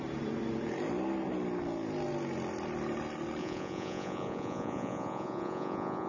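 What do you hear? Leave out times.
Supercar engines accelerating hard past one after another.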